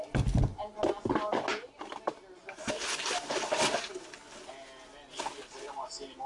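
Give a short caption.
Aluminium briefcase being handled on a table: a scrape as it is slid.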